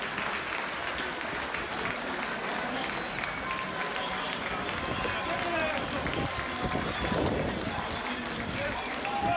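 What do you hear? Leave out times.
Football crowd in a stand applauding, many hands clapping with voices mixed in, a steady dense wash of sound.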